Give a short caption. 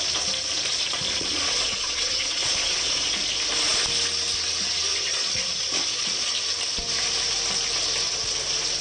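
Green chillies and curry leaves sizzling in hot oil in a pan.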